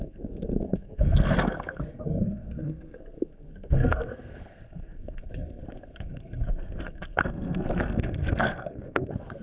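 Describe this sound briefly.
Scuba diver breathing underwater through a regulator.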